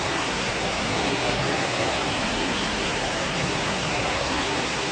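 Steady rushing noise, even and unchanging, spread from low to high pitches, like running water or moving air.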